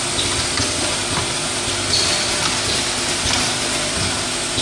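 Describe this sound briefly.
A cosmetic bottle filling and capping line running, with a steady motor hum, hiss and light clicks.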